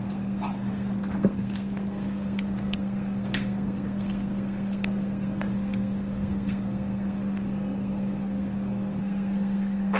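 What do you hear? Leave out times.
A steady low machine hum at one even pitch.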